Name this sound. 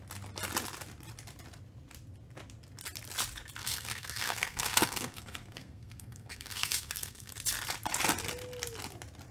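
card pack wrapper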